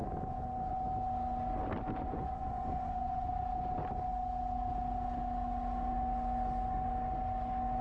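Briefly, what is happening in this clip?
Steady drone of a ship's engines and machinery: a constant hum with a steady whine above it over a low rumble, with wind buffeting the microphone.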